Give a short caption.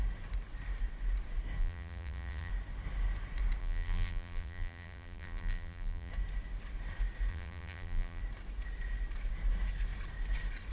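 A mountain bike ridden over a rough, stony trail, heard from a helmet-mounted camera: wind buffets the microphone throughout, with scattered knocks and rattles as the bike hits rocks.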